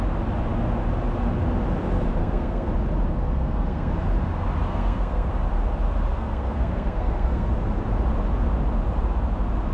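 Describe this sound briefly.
Steady low rumble of highway traffic passing close by, heard from inside a stalled pickup truck's cab.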